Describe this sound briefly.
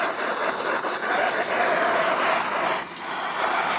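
Handheld gas torch burning with a steady roaring hiss while heating a roller bearing so it will expand to fit onto the differential.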